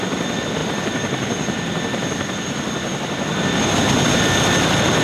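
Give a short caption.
Boeing CH-47F Chinook tandem-rotor helicopter with its twin turboshaft engines running.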